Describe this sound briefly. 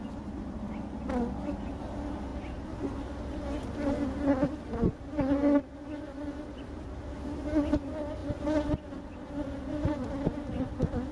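Honeybees buzzing in a dense cloud around an opened hive: a steady hum that swells and fades, with a few short knocks as the wooden hive box and its metal lid are handled.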